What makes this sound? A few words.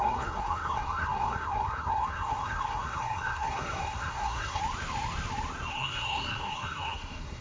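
siren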